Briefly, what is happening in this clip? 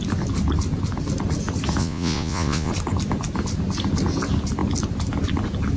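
Kittens suckling milk from the silicone teats of a pacifier feeding bowl.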